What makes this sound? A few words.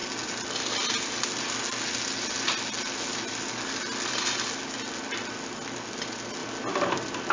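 frying food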